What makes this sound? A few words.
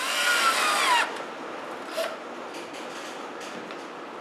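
drill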